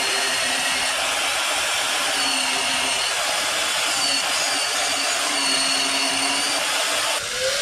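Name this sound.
belt grinder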